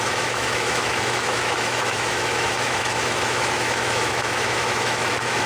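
Baby bok choy sizzling and steaming in a very hot sauté pan with white wine and soy sauce in it, with faint small crackles, over a steady low drone.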